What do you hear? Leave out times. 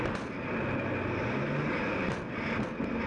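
Stockcar engine heard from inside the cockpit, revving up and down through the corners.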